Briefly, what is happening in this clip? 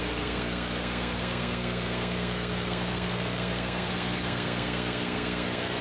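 Steady hiss with a buzzing mains hum from an analogue videotape soundtrack.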